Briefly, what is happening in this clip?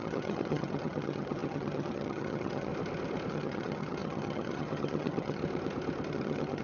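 Bernina sewing machine stitching fast in free-motion quilting (thread painting), with a rapid, even needle rhythm.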